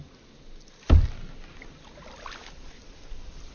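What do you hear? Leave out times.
Canoe being paddled with a wooden paddle: paddle strokes and water dripping.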